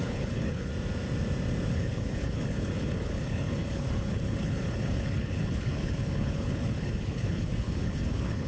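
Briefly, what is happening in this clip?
Honda Transalp 700's V-twin engine running under way, with a heavy rush of wind on the microphone.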